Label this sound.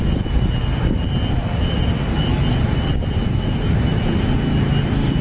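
garbage truck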